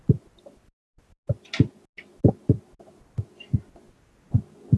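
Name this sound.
thumps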